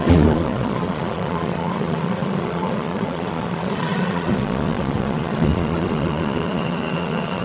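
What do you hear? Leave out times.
Nagoya Municipal Subway 6000 series train running, heard from inside the car: a steady rumble of wheels and traction gear.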